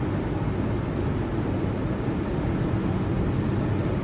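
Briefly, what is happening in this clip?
Steady road and engine noise of a car cruising on a freeway: a continuous low rumble.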